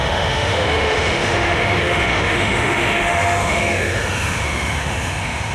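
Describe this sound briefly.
Radio-controlled model floatplane's engine and propeller buzzing as it flies past.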